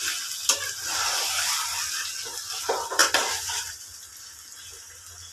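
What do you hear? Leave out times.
A spatula stirring and scraping chicken pieces in green masala around a frying pan.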